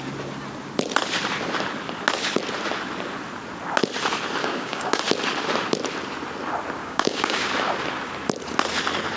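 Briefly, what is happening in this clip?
Medusa aerial repeater firework firing shot after shot.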